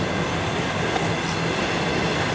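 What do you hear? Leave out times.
Autorack freight cars rolling past close by: steel wheels on the rails making a steady, loud rumble with some clickety-clack.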